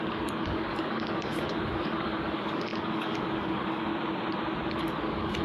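Fingers mixing rice and fish curry on a steel plate and chewing: soft squishing with small scattered clicks, over a steady background hum and hiss.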